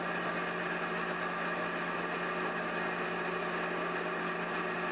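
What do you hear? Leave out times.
Steady machine hum in a pottery workshop: an electric motor or similar shop machinery running at one unchanging pitch, with several fixed tones layered together.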